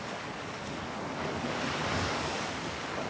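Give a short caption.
Swimming-pool water surging and sloshing as an earthquake shakes the pool.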